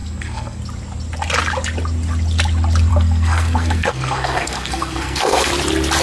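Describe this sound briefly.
Water splashing and trickling in irregular bursts.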